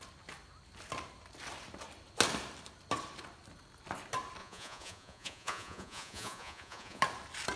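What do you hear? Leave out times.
Badminton rackets striking a shuttlecock during a rally.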